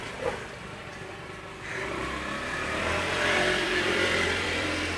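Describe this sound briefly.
Motor vehicles passing on a street, in two swells.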